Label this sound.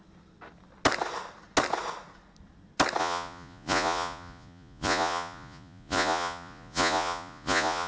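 pistol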